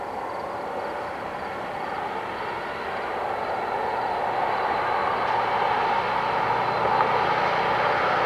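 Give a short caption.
Loaded coal train approaching, led by EMD SD70MAC diesel-electric locomotives: a steady low engine drone with a whine, growing louder as the units near.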